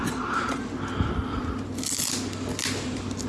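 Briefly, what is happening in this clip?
Trading cards and foil pack wrappers being handled: faint rustling with a few sharp snips or clicks.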